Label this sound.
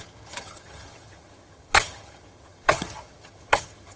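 snapping branches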